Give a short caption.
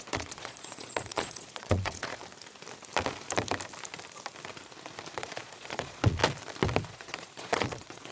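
Rain.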